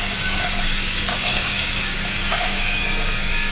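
Sweet corn kernels being tossed and mixed by hand on a steel plate with their flour and spice coating: a soft, continuous rustle and rattle of kernels against the metal, with a few faint ticks.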